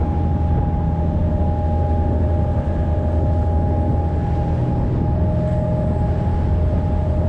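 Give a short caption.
Speedboat engine running steadily at speed, a constant low drone with a higher whine, over the rush and splash of water churned up beside the hull.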